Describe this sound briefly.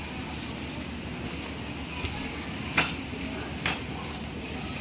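Screwdriver and tools working on a Honda Wave S110 clutch as the screws of the clutch cover plate are driven in: scattered short metal clicks and taps.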